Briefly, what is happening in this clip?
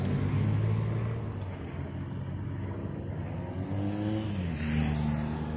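Race-convoy motor vehicles driving past one after another.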